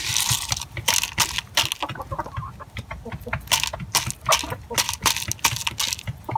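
Hen pecking corn from a plastic cup held in the hand: an irregular run of sharp taps as its beak strikes the plastic and the kernels, with a few soft clucks.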